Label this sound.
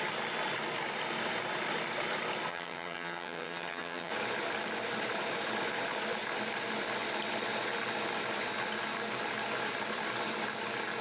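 stand mixer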